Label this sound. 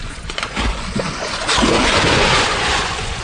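splash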